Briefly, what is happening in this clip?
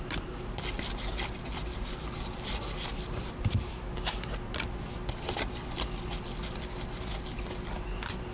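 A stack of 2017-18 Panini NBA Hoops trading cards being flipped through by hand: card stock sliding and snapping against card in irregular soft clicks, over a steady low hum.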